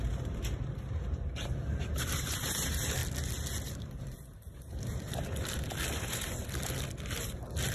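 Plastic bags of russet potatoes crinkling and rustling as they are handled, in two spells with a short lull about four and a half seconds in.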